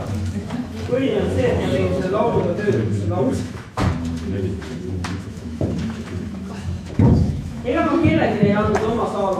Choire practice in school, Tartu, Estonia
choire, talk, footsteps
Tartu maakond, Eesti, European Union